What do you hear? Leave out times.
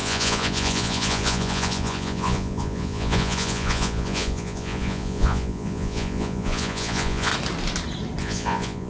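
Food being handled during preparation.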